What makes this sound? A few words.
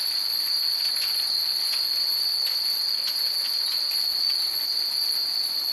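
wind chime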